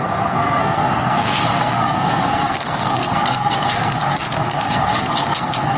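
Camping canister gas stove burning loudly and steadily under an aluminium kettle. Crinkling of a foil tea packet runs through the middle and later part as tea is tipped into the kettle.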